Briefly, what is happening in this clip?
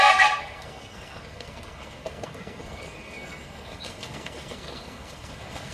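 Miniature steam locomotive and its passenger cars running over the track with a dense, steady rattle and clatter of wheels.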